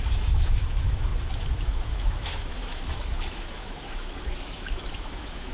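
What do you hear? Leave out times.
A small forest stream trickling over stones, with scattered crackles of dry leaves and twigs.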